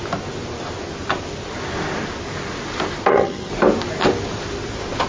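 A few scattered light clicks and knocks of metal banner poles and their end fittings being handled on a tabletop. The sharpest knock comes about three seconds in.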